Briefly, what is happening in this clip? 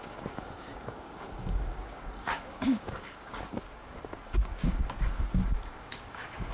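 Irregular crunching footfalls in fresh snow from a golden retriever running and playing, with a few low thumps.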